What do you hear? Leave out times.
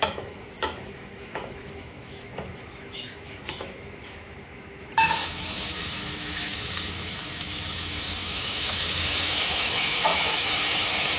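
A wooden spoon stirring in a frying pan makes light clicks.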